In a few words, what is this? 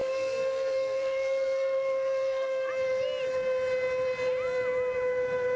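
steam whistle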